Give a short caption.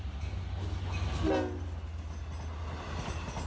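Long Island Rail Road express train passing through a station at speed.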